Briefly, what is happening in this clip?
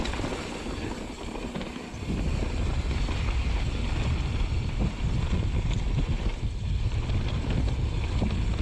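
Mountain bike descending a gravel trail: wind buffeting the microphone and tyres rumbling over the ground, with the rear hub's freewheel ratcheting as the rider coasts.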